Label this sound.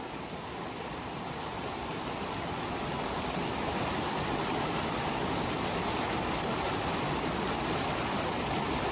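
stream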